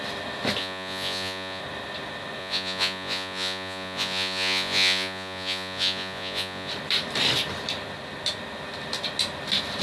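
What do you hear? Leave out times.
A box cutter slitting packing tape on a cardboard shipping box.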